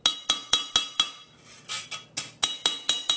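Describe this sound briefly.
Rapid hammer blows on the bent sheet-steel backing plate of a 1930 Briggs & Stratton FH engine, laid on a steel plate to be straightened. The blows come in quick runs of four to six, with short pauses between, and each one rings bright and metallic.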